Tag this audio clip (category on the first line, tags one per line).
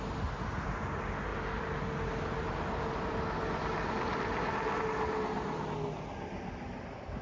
Sound effects > Vehicles
highway
road
truck